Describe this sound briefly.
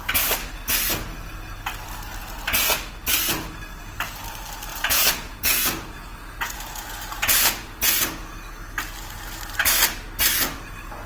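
Automatic vertical pouch packing machine running, clacking sharply in a repeating cycle.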